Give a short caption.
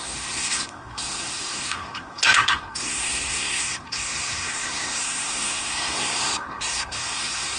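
Aerosol can of Fluid Film rust inhibitor spraying onto a wheel hub in a run of hissing bursts with short breaks between them.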